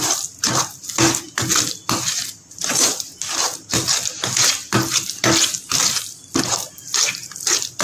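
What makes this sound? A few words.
spatula stirring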